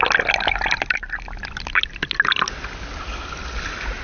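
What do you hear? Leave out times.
Water splashing and sloshing at a camera held at the waterline.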